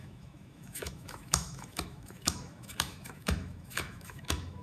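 Playing cards dealt one at a time from the deck onto a card table, a sharp click about every half second.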